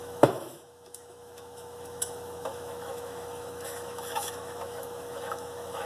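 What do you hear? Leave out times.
A steady hum.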